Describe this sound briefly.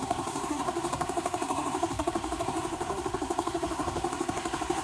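Portable air compressor running with a steady drone, while a spray gun hisses as it sprays.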